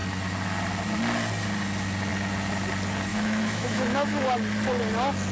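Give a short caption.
Drive motors of a powered wheelchair running with a steady low hum.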